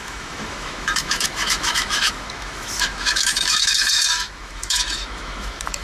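A stainless steel sand scoop with a perforated basket digging into dry beach sand and being shaken, with sand and grit rattling and scraping through the holes. A short spell about a second in, then a longer, denser rattle about three seconds in that lasts about a second and a half.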